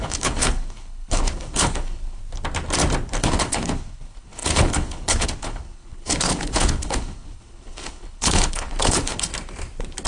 Door Handle jiggle
door handle violently jiggled as if locked
locked, stuck, close, shut, door, metal, jiggle, doors, handle